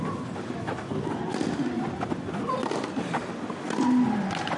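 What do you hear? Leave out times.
Tennis rally.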